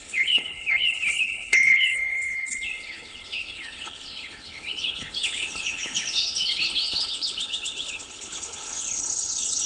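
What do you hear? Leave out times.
Birds singing and chirping.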